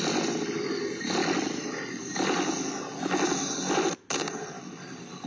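Car engine and exhaust running as the car reverses slowly up a driveway, heard through a security camera's microphone: a loud, rough, muffled sound that swells about once a second, with a brief dropout about three and a half seconds in.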